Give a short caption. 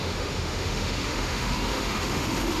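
Heavy lorry running: a steady low engine rumble under broad noise, swelling slightly a couple of times.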